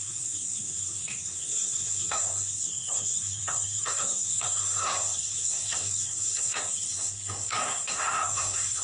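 Metal spoon scraping and clinking in a small steel pan while scooping melted wax: scattered small clicks, with a sharper one near the end, over a steady high hiss and low hum.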